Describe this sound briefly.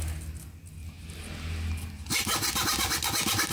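Hand-held U-frame plywood saw with a thin blade sawing back and forth in quick, short strokes.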